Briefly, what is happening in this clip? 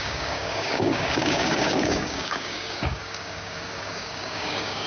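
Numatic Hetty canister vacuum cleaner running with a steady hum and whine as its floor tool is pushed over carpet, with a few short knocks as the head bumps along.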